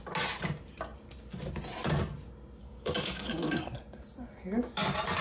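Metal tongs clinking and scraping against a stainless steel pan and pot as rib tips are lifted out and dropped into barbecue sauce, several separate clatters with short gaps between them.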